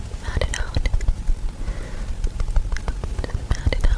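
Close-miked ASMR whispering with mouth clicks, over many soft low thumps from a makeup sponge dabbed against the cheek.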